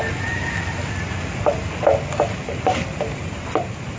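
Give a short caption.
Diced pork sizzling in a large aluminium wok while a wooden spatula stirs it, with scattered scrapes and taps on the metal.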